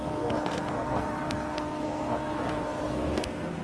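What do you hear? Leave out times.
A car running close by.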